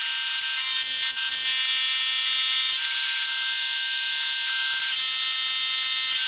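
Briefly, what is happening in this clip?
Milling machine taking a cut on the block.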